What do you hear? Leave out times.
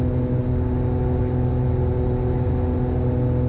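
Steady cabin drone of a twin-engine piston airplane's engines and propellers in cruise descent: an even hum made of several steady tones over a low rumble, with a hiss above it.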